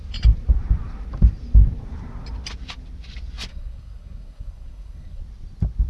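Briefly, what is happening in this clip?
Handling noise from the metal water pump casing on a workbench: a series of dull thumps and knocks in two clusters, with a few sharp clicks in between.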